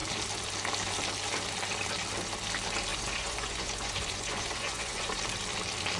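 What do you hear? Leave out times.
Two breaded chicken breasts deep-frying in hot oil in an electric deep fryer: a steady, even sizzling and bubbling.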